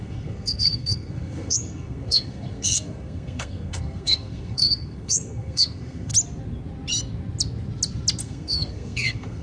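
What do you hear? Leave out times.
Male Van Hasselt's sunbird (kolibri ninja) singing: a quick, uneven string of high, sharp chirps and short twittering sweeps, over a steady low background hum.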